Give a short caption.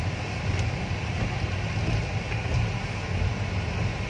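Car interior noise while driving: a steady low rumble of engine and tyres on the road, heard from inside the cabin, with a few faint clicks.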